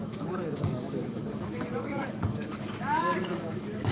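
Indistinct voices of spectators and players around a volleyball court, with a few sharp knocks of the ball being struck, the clearest about a second in.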